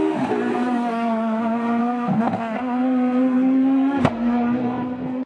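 Renault Clio rally car engine held at high revs at full throttle. The pitch dips and recovers briefly near the start and again about two and a half seconds in, as at gear changes. There is a single sharp crack about four seconds in.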